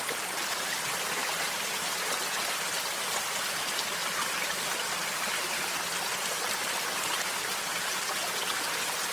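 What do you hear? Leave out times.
Gentle forest stream flowing steadily: an even, unbroken rush of running water.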